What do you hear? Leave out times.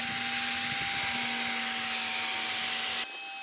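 Electric angle grinder with a wire wheel stripping paint from a steel bicycle fork: a steady motor whine over a harsh grinding hiss, its pitch shifting a few times.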